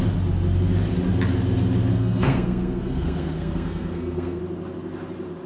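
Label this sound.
car engine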